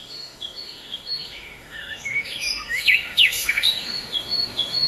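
Several birds chirping and calling, with quick notes sliding up and down, over a faint steady hiss. The sound cuts off suddenly near the end.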